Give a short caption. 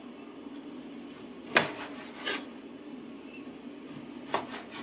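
Kitchen clatter of a stainless steel pot, lid and utensils being handled, with many sharp knocks close together.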